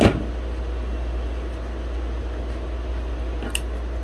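A plastic hot glue gun set down on a cutting mat with a short clatter, followed by a steady low hum and a faint click near the end.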